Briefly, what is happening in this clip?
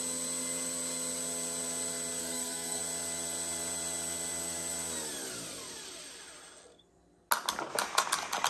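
Nespresso Vertuo coffee machine brewing an espresso.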